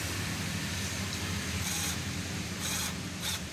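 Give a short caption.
Electric motor and gear drive of an RC scale crawler with a Toyota Land Cruiser 70 body whining steadily as it creeps up a steep slope under load.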